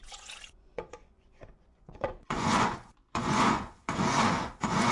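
Countertop electric blender grinding cooked barley rice, salted shrimp and anchovy fish sauce into a paste. After a couple of seconds of light clicks and knocks as the jar is fitted, the motor starts about halfway through and runs in short pulses of about a second each, with brief gaps between them.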